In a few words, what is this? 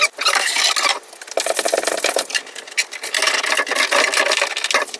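pegboard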